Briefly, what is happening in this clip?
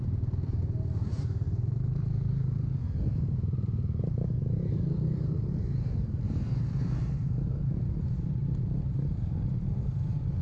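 Two-stroke Husqvarna enduro motorcycle running hard.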